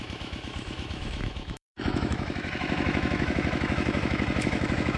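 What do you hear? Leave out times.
Yanmar two-wheel hand tractor's single-cylinder diesel engine running steadily under load while harrowing a flooded rice paddy.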